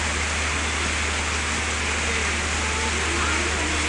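Air-conditioned LHB passenger coaches of an electric express train rolling slowly past as it pulls out of a station: a steady low rumble with an even hiss over it.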